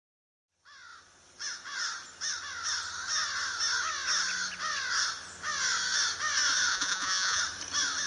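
A flock of birds calling, a dense run of short calls that each fall in pitch, overlapping one another and starting about half a second in.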